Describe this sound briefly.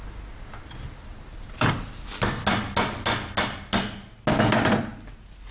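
Sharp metallic knocks and clinks of a sharpened old drill bit being worked against the steel shield of a ball bearing clamped in a bench vise, prying the shield off. The knocks come singly and in small groups.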